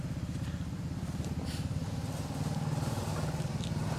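A vehicle engine running steadily with a fast, even pulse, growing a little louder near the end.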